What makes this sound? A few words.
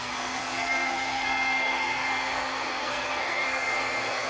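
hair dryer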